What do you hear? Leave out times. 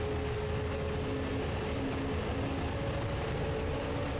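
1990 Ikarus 260.50 bus running steadily: a deep diesel drone with a whining tone that drifts slightly up and down in pitch.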